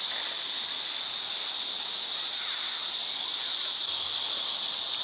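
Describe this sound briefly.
Steady, high-pitched drone of a summer cicada chorus.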